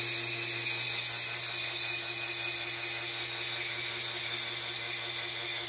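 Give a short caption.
Lavazza LB 4710 espresso machine running its pump and dispensing water through a group head on a test run after a full service.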